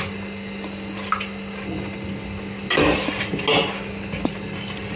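A metal ladle knocking against a stainless steel bowl: two loud, ringing clanks about three seconds in, less than a second apart, with a light tick before and after.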